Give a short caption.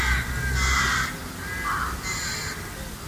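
Birds giving short calls over and over in quick runs.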